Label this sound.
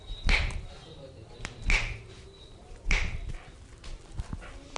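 finger snap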